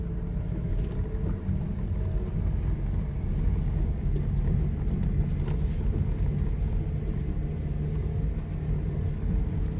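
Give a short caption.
Inside a car's cabin, driving slowly along a dirt field track: a steady engine hum over a low tyre and road rumble, with a few faint clicks.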